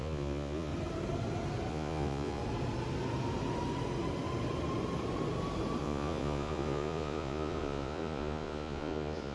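London Underground Central Line 1992-stock train pulling out of an underground station. Its traction motors give a whine that climbs steadily in pitch as it gathers speed, over the rumble of wheels on the rails.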